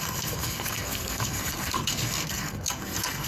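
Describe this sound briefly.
A wire balloon whisk stirring thick barbecue sauce in a stainless steel pot, its wires scraping and clicking quickly against the metal sides and bottom.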